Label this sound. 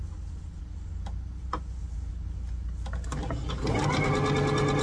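sewing machine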